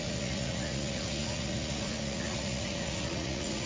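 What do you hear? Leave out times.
Electric sheep-shearing gear running steadily: an even machine hum with a hiss over it, unchanging throughout.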